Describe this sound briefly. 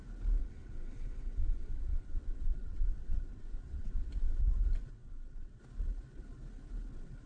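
Low, uneven rumble that swells and fades, with a faint steady high whine beneath it and a few faint clicks.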